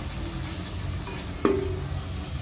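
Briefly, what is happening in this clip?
Spatula stirring a thick tomato-and-potato masala in a non-stick pan as it fries and sizzles on a low flame.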